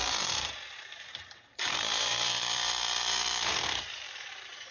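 Palit 1280 W electric chipping gun hammering a chisel bit into concrete: a short burst right at the start, then a steady run of about two seconds that stops abruptly.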